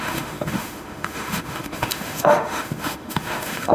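Hands punching down and deflating risen yeast dough in a glass mixing bowl: soft squishing and pressing, broken by two sharp knocks, about two and a half seconds in and near the end.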